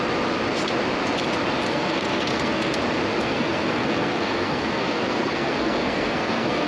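Steady rushing noise of a workshop air conditioner running, with a few faint light clicks between about a half and three seconds in.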